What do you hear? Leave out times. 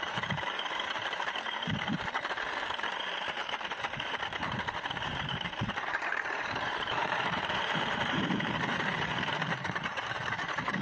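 Battery-powered RC toy sports car driving: its small electric drive motors and gearing whir loudly while the tyres run, with irregular low thumps as it moves and turns. The whir shifts in level a couple of times as the car changes what it is doing.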